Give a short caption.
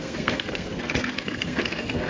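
A full-suspension mountain bike, a Rocky Mountain Altitude, running fast down a dirt downhill trail. Its knobby tyres crackle and hiss over dirt and rocks without a break, under a dense stream of small rattles and knocks from the bike over the bumps.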